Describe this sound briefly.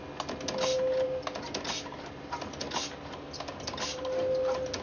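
Automatic gyoza-making machine running, back in working order.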